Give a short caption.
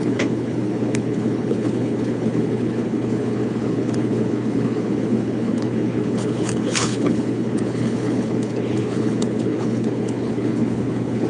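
A steady low hum of room noise, with faint, sparse scratches of a Monteverde Invincia ballpoint pen drawing block letters on paper.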